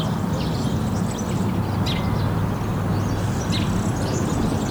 Rede, Vila Marim, Portugal Mapa Sonoro do Rio Douro Douro River Sound Map